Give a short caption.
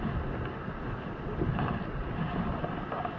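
Wind rumbling on a GoPro Hero 9's microphone out on a kayak, with water moving around the boat and a few faint light knocks.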